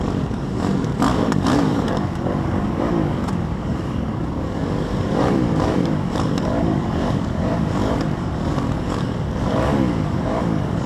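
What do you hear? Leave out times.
A field of motocross bikes revving at the starting gate, many engines blipping together.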